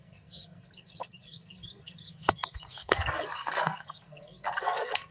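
Small birds chirping. Nearly two and a half seconds in come a few sharp clicks, then a hooked fish thrashes at the water surface, splashing loudly twice.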